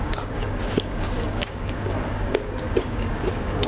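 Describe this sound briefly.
Close-miked eating of raw vegetables.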